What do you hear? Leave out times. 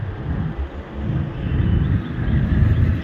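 Road traffic going past.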